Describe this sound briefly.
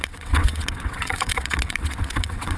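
Mountain bike riding down a rough, wet forest trail: wind rumbling on the microphone, tyres on wet dirt, and frequent sharp clatters and knocks from the bike and helmet camera jolting over roots and bumps.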